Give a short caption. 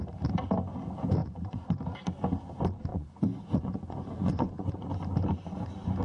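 Handling noise from a camera being moved about on a pole: irregular knocks and rubbing over a low rumble.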